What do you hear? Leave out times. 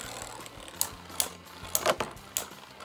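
Two Beyblade Burst spinning tops, one a left-spin Drain Fafnir, clashing in a plastic stadium.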